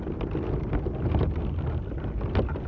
Vyžuonos, Lithuania, dried creeper plant
Contact microphone on hanging dried creeper plant
Utenos apskritis, Lietuva, 13 February 2022